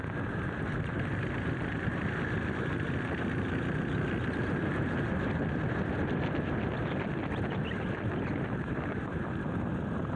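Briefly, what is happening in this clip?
Honda XRM 125's single-cylinder four-stroke engine running steadily as the motorcycle rides along, mixed with wind rush on the microphone.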